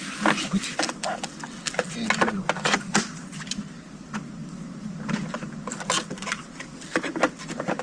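Small clicks, taps and rustles of gear being handled and packed by hand, with one sharp click about three seconds in.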